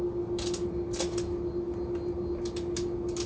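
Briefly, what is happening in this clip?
Steady rumble and hum inside the cabin of an Airbus A330-300 airliner taxiing after landing.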